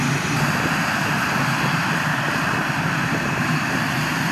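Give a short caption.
Twin turbofan engines of an F/A-18C Hornet taxiing at low power: a steady high whine over a rushing hiss.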